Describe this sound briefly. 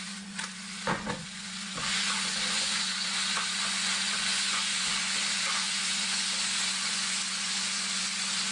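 Marinated chicken pieces sizzling in butter in a nonstick frying pan over very high heat.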